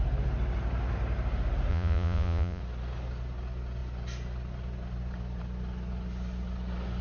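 Heavy diesel engine of earthmoving machinery, working hard and pulsing for about three seconds, then dropping back to a steady lower idle. A short hiss comes about four seconds in.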